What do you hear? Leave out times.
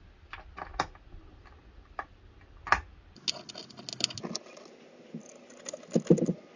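Clicks, taps and knocks of hands handling the ZX Spectrum Next's circuit board and plastic case during reassembly.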